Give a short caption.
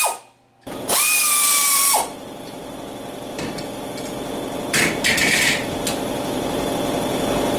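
Pneumatic air ratchet running in three short bursts, each a high whine, spinning out the clutch pressure-plate bolts on a VW Type 1 engine. After the bursts comes a steady low hum.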